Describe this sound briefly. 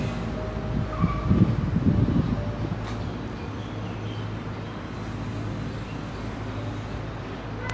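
Building-site background noise.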